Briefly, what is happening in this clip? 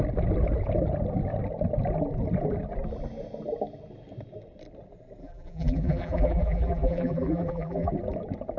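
Scuba diver breathing through a regulator underwater.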